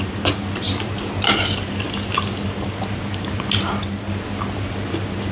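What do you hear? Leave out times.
Close-up chewing and mouth sounds of a person eating a spicy fried snack, with a metal spoon clinking and scraping on a ceramic plate several times.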